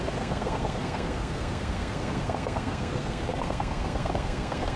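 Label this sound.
water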